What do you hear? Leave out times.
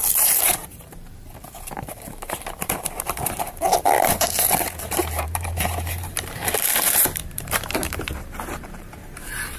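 Hands tearing open a cardboard Funko Mystery Minis blind box.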